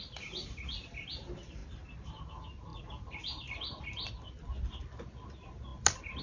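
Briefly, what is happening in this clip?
Small birds chirping in repeated short calls throughout, with a few sharp clicks and knocks.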